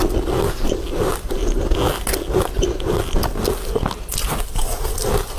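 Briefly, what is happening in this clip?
Close-miked crunching and chewing of refrozen ice, with many small crackles and clicks from chunks being handled in matcha powder.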